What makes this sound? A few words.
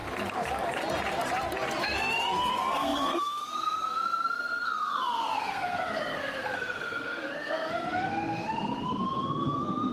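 siren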